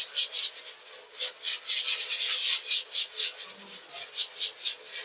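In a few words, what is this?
frying food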